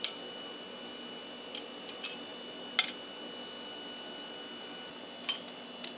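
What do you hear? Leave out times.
Hand hammer striking a hot steel bar on an anvil with sharp ringing blows, rolling the bar's end into a tight scroll.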